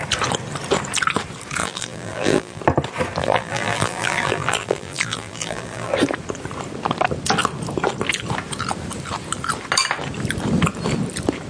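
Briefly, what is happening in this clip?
Close-miked eating sounds: a person chewing and slurping spicy instant ramen noodles and broth from a spoon and bowl, with many small clicks and a few louder slurps.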